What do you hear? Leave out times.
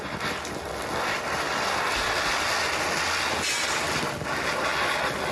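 Ananda Deluxe ground chakkar firework spinning on concrete.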